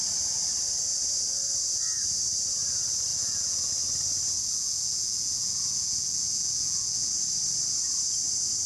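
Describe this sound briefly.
Cicadas buzzing in a loud, steady, unbroken high-pitched drone, with faint bird chirps now and then.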